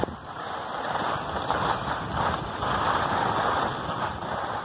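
Skis sliding and scraping over packed snow, with wind rushing over the microphone. The scraping swells louder through the middle and eases off near the end.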